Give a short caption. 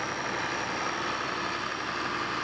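International 1086 tractor's turbocharged six-cylinder diesel engine running steadily as the tractor drives slowly.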